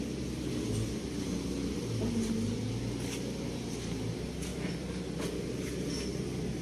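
A heavy machine's engine running steadily, an even low hum, with a few faint clicks over it.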